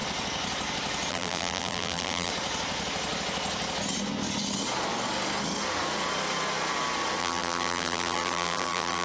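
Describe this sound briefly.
Predator 670 V-twin engine running on a bench test.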